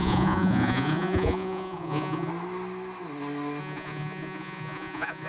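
BMW M3 launching hard with tyres squealing: the engine revs climb steeply, drop at two upshifts about a second apart, then hold steady and fade as the car pulls away.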